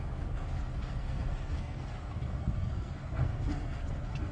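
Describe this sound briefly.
Low, steady rumble of a 1998 Luhrs 360 Tournament's twin Yanmar diesel engines as the boat moves slowly across the marina, with wind buffeting the microphone.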